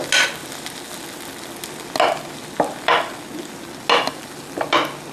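A metal spoon clinking and scraping against a stoneware pitcher and the waffle iron as thick oat batter is scooped and spread: a series of sharp clinks at uneven intervals, over a faint steady sizzle of batter on the hot plates.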